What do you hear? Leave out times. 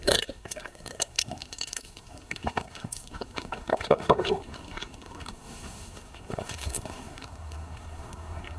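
Close-miked eating: crisp crunching and chewing of pizza and breaded fried chicken schnitzel.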